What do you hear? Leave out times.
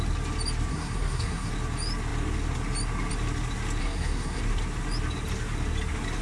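Belarus 920.3 tractor's four-cylinder diesel engine running steadily under load as it pulls a rotary hay rake, in several short clips joined with brief breaks of silence.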